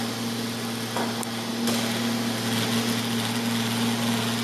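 Neato XV-11 robot vacuum running: the steady hum of its motor, with a few light knocks or ticks between one and two seconds in.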